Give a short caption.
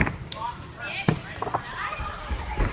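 A gymnast's hands and feet thudding onto the spring floor and mats while tumbling.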